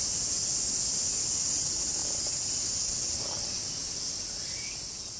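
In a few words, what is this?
insects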